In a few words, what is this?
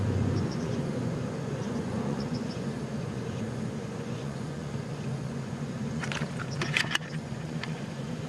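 engine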